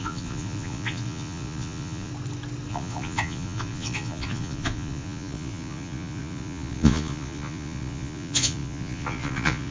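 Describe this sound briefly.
Sunflower oil in a cast iron frying pan.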